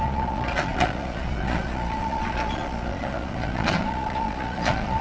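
JCB backhoe loader's diesel engine running steadily while the rear backhoe bucket digs. A high, steady whine comes and goes, and there are several sharp knocks from the bucket in stony earth.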